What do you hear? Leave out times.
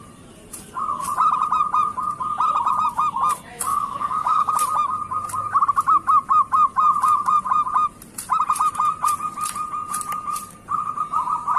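Zebra dove (perkutut) cooing.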